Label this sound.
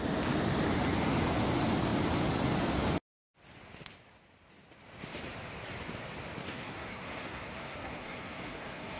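waterfall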